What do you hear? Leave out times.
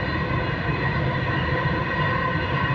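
Dubai Metro train running, heard from inside the carriage: a steady low rumble with a steady whine of several tones over it.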